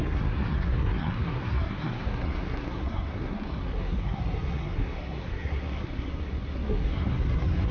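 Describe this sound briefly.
Car driving through town streets: a steady low rumble of engine, tyres and wind.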